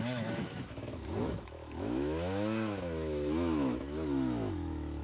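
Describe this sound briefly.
Enduro dirt bike engines revving up and down under load on steep rocky climbs. The revs swing in repeated waves, quicker and deeper in the later part.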